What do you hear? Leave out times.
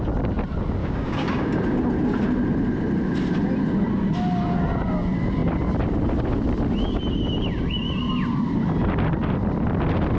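Wind rushing over an action camera's microphone with the steady rumble of the Mako steel hyper coaster's train running at speed along its track. A few brief high-pitched glides sound over the rush.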